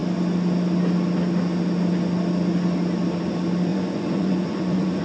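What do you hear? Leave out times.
Small airliner's engines running at taxi power, heard inside the passenger cabin as a steady drone with a low hum and a fainter higher hiss that do not change.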